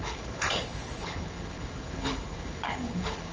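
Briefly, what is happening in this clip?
Five or six faint, irregular clicks and taps from a clear plastic ruler and a heavy-duty metal stapler being handled together as the ruler is held across the stapler.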